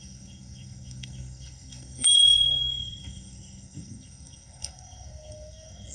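Small fishing-rod bite bell ringing once, a sharp high ding about one and a half seconds in that fades away over about a second: the signal of a fish pulling on the line. Faint steady insect ticking and a few short high chirps underneath.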